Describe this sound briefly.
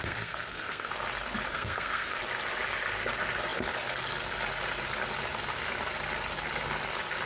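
Fish frying in hot oil in a pan: a faint, steady sizzle. Several sharp clicks of the spatulas against the pan as the fish is turned.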